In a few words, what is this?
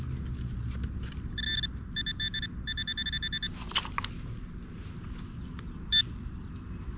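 pinpointer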